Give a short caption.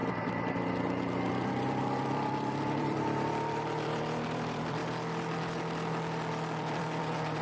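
Motorcycle engine on track, its pitch rising under acceleration and falling off again several times over as it works through corners.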